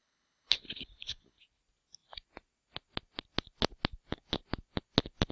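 A short scratchy rustle just under half a second in, then a quick, even run of sharp taps, about four a second, growing louder toward the end, close to the microphone.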